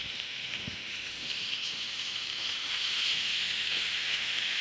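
A lamb shoulder chop and mushrooms sizzling in hot oil and butter in a cast-iron skillet: a steady frying hiss that grows a little louder about one and a half seconds in, with a couple of faint knocks as the mushrooms are set in the pan.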